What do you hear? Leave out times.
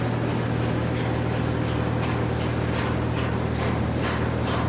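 Irregular metal-on-metal hammering in a workshop.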